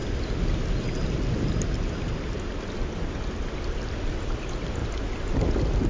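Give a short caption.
Steady rain falling.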